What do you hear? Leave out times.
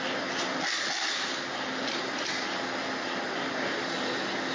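Steady factory-floor machinery noise with a faint hum.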